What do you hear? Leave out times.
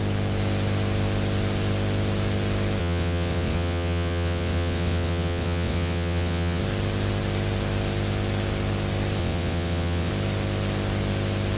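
Steady electrical mains hum, a low drone with a stack of fixed overtones, over constant hiss. It does not change.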